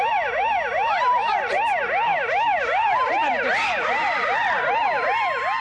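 Emergency vehicle sirens. One siren sweeps rapidly up and down about three times a second, and a second siren's steady tone joins it in the second half.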